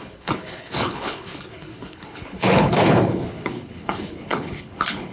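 A white ribbed plastic tube being pulled off a retractable sunshade roller, rubbing and scraping along the metal spring assembly, with two louder knocks about two and a half seconds in and a few sharp clicks near the end.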